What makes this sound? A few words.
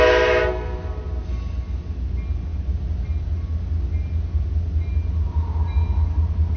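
train horn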